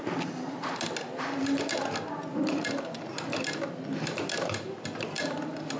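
Black straight-stitch sewing machine worked slowly by hand at its handwheel, its mechanism and needle giving irregular runs of clicks and ticks as it stitches through lehenga fabric.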